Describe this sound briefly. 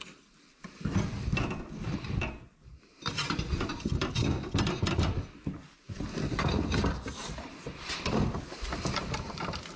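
Steel tube and cut sheet-steel gusset plates being handled on a workbench while bar clamps are slid into place and tightened to hold the tube along the bench edge.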